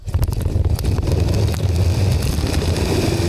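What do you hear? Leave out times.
Steady low rumble of wind buffeting the microphone as she is hauled up the rope.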